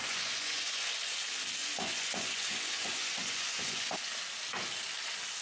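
Sliced peppers, onion and tomato sizzling steadily in oil in a frying pan, stirred with a wooden spatula that knocks against the pan several times between about one and a half and four and a half seconds in.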